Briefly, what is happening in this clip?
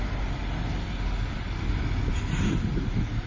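Diesel engines of Scania articulated lorries passing close by with tyre and road noise, a low steady rumble.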